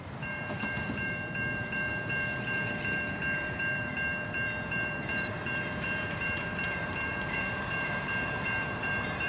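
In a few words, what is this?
crossing bell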